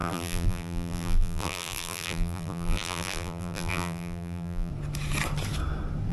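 Plastic snack packets crinkling as they are handled and taken off a shop's pegboard hooks, in a few short bursts over a steady low hum.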